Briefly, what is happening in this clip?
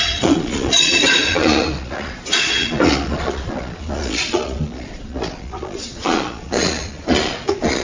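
A heavy cleaver chopping through fish heads and bones onto a wooden cutting board.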